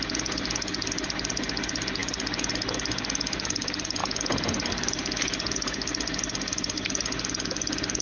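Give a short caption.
Outboard motor running steadily at low speed with a fast, even beat.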